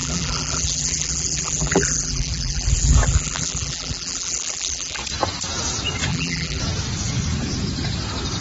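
Wet cast net being pulled and rustled by hand as fish are picked out of it on the grass, with scattered ticks and a dull thump about two and a half seconds in, over a steady high hiss.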